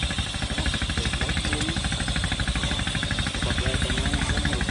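A small engine running steadily with a fast, even knocking beat.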